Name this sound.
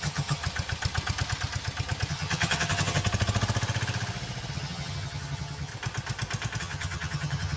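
engine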